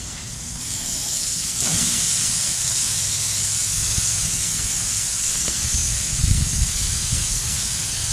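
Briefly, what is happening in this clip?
Thin marinated ranchera steak sizzling on a hot charcoal grill grate, just flipped with a fork.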